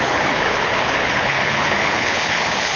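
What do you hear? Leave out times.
Floodwater rushing across a road while vehicles drive through it, their wheels throwing up splashing spray; the wash swells several times as vehicles pass.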